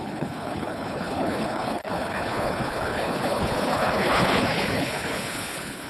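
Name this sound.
ocean surf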